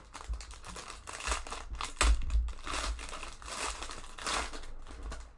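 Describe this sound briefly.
Foil wrapper of a hockey trading-card pack crinkling and tearing as it is opened by hand and the cards are pulled out.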